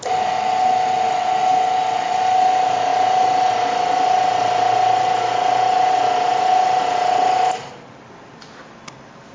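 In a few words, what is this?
electric motor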